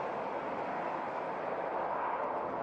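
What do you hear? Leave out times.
Airliner engines running, a loud steady rush of noise.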